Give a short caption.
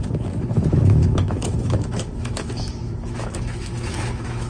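Rustling and crinkling of a printed paper toy-packaging sheet being handled, with scattered small clicks and taps.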